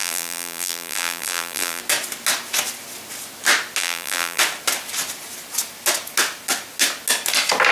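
A tarot deck being shuffled by hand: a run of sharp card snaps, two or three a second, with a short pause about three seconds in.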